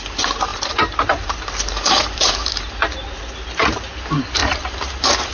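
Irregular light knocks and clicks of aluminium extrusion frame sections being handled and settled together.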